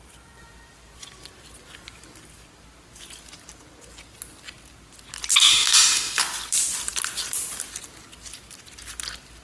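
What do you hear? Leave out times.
Clear slime with star confetti being stretched and squished by hand, giving wet, sticky clicks and pops.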